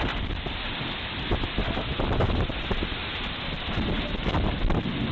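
Hurricane-force wind blowing with heavy rain, loud and continuous, buffeting hard on the phone's microphone.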